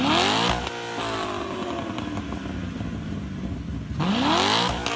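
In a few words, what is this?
car engine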